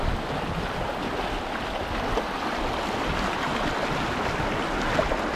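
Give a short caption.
Rushing river water, a steady splashing hiss.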